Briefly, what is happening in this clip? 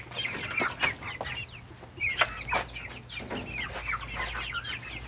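Backyard chickens calling: many short, high chirps in quick succession.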